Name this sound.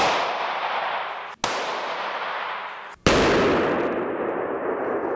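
gunshot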